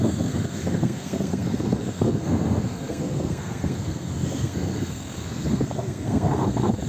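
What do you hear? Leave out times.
Multirotor crop-spraying drone's rotors humming steadily as it hovers.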